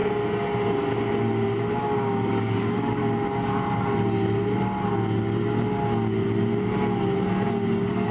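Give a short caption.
John Deere 7750i self-propelled forage harvester chopping grass and blowing it into a trailer, with the tractor pulling the trailer alongside. The machinery runs as a steady, loud drone.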